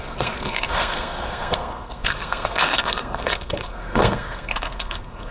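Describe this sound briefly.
A handful of light, sharp clicks and knocks from small metal reloading tools being handled, as a cutter head is taken out of a case trimmer and the next one readied.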